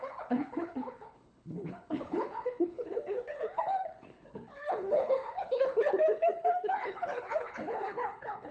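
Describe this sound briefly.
A few faint puffs of breath.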